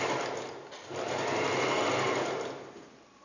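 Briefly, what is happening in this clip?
Electric domestic sewing machine stitching in a series of short runs, each speeding up and slowing down, with brief pauses between.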